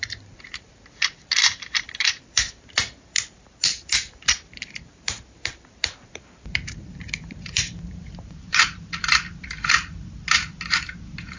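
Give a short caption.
LEGO bricks of the Twirling Rapunzel set clicking and snapping as plastic pieces are pressed together and handled.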